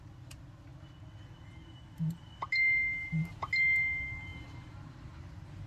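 Two bright metallic pings about a second apart, each ringing out and fading within about a second, with a soft knock just before each.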